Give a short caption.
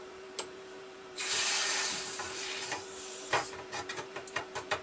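Welding on a steel exhaust baffle.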